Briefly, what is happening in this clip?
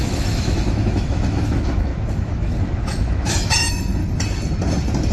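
CSX freight cars (covered hoppers and boxcars) rolling past at a grade crossing: a steady, loud, low rumble of steel wheels on the rails.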